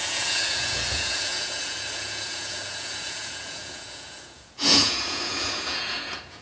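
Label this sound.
breath hiss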